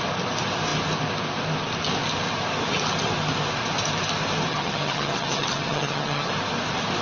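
Shredded cabbage, bacon and carrot sizzling in a frying pan on a gas burner: a steady hiss with scattered small crackles, over a low steady hum.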